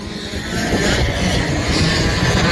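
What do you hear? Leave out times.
Small 50cc two-stroke kids' motocross bikes revving, the engine pitch climbing and falling as they accelerate and back off.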